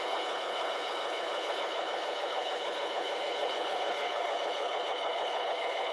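Steady engine running sound from a scale RC Mercedes-Benz Arocs tractor truck, even and unchanging, with a rattle and a thin sound with no deep bass.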